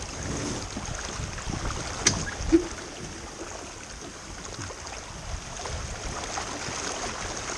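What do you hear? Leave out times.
Sailboat under way: water rushing along the hull and wind buffeting the microphone in gusts, with a few short knocks from the boat.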